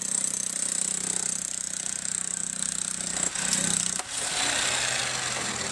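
A handheld power tool runs steadily while the ground is broken up. Around the middle there are a couple of sharp knocks, then scraping as a hand digging tool works through rocky soil.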